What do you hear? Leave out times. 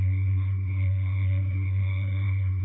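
Kanga Kid tracked mini skid steer's engine running steadily and loudly, heard up close from on the machine.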